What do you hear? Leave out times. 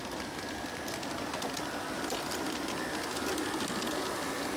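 A G-scale model freight train rolling along garden track, its wheels rumbling steadily and clicking over the rail joints and turnouts.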